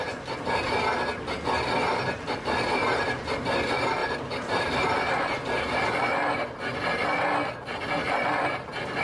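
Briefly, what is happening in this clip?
Lathe boring the inside of a piston-ring casting with a boring bar: a steady, loud rasping cut with a ringing whine, pulsing regularly as the chuck turns.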